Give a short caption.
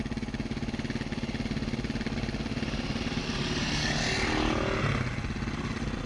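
Enduro dirt bike's engine running steadily while riding a dirt track, heard from the rider's helmet.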